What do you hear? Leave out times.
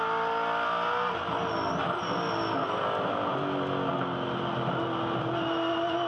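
Race car's V8 engine at racing speed, heard from inside the cabin: its note falls away several times under braking and downshifts for corners.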